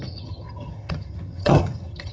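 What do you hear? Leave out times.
Clicks, taps and knocks of a car cassette deck being taken apart by hand: its circuit board and metal tape mechanism being handled.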